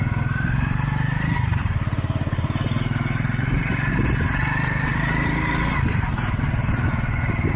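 A small engine running steadily with an even low putter.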